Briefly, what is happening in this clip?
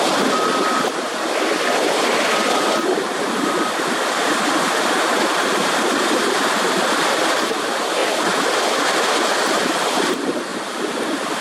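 Steady rushing noise.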